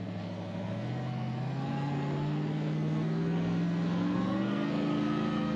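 Ram 1500 TRX's supercharged 6.2-litre V8 revving under load as the truck claws up a soft sand slope, its engine note rising steadily from about half a second in.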